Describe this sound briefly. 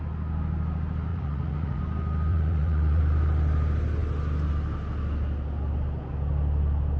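A heavy road vehicle passing on the street alongside.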